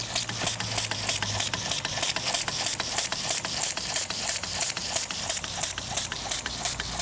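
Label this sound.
steam engine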